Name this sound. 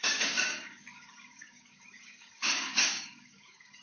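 frying chicken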